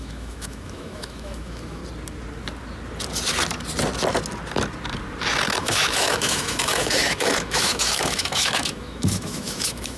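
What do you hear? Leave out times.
Small plastic-handled scissors snipping through thin printed card.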